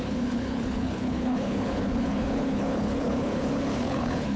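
ATV (quad bike) engine running steadily while riding, its pitch wavering slightly with the throttle, over the noise of the machine moving.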